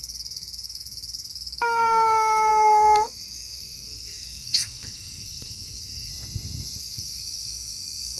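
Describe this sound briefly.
Grey-and-white domestic cat meowing repeatedly.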